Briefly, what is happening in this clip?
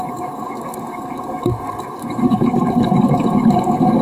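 Underwater sound of a scuba diver breathing through a regulator.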